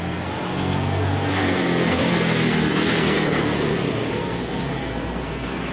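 A motor vehicle passing by on the road: its engine and tyre noise swell to a peak about two and a half seconds in, then fade away.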